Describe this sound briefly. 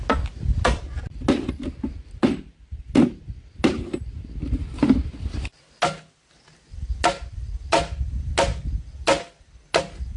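A faint steady background.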